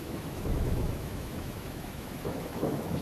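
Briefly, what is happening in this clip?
Heavy rain falling steadily, with low rumbles of thunder rolling through it.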